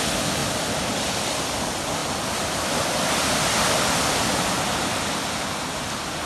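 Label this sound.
ocean waves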